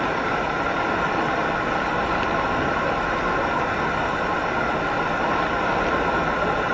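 Steady outdoor traffic noise, an even wash of vehicle and street sound with no single event standing out.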